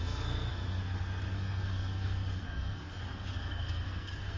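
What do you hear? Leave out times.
A trial truck's engine runs under load as the truck crawls over rocks: a steady low rumble with a thin high whine above it that drifts slightly lower in pitch.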